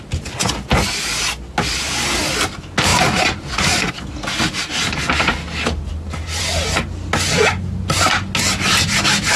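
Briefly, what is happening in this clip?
Hands rubbing and smoothing the plastic protective film over a diamond-painting canvas to press out trapped air.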